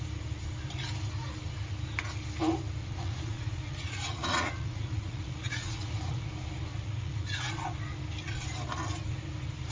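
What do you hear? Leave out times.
Beaten eggs hitting hot oil in a steel kadhai, sizzling.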